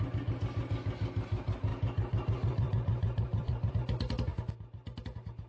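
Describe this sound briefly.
Royal Enfield motorcycle's single-cylinder engine thumping in a fast, even beat as the bike gets under way.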